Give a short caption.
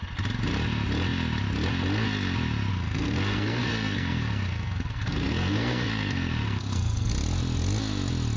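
Royal Enfield Scram 411's single-cylinder engine idling steadily.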